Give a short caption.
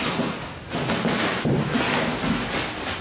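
Clear plastic wrapping and a cardboard box rustling and crinkling in irregular swishes as hands work a wrapped statue inside the box.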